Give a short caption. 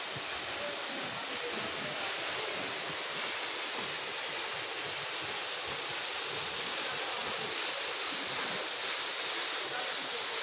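Waterfall: a tall, thin fall of water dropping about 200 feet onto rocks and into a plunge pool, heard as a steady, unchanging rush of splashing water.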